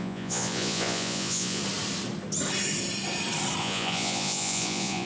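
Small hobby servo motor whirring in bursts as it turns back and forth on command.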